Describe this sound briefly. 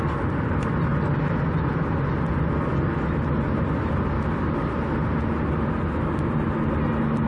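Road traffic: a steady hum of motor vehicles.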